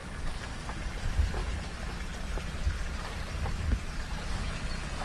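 Uneven low rumble on the microphone, with a few faint clicks and a brief rustle near the end.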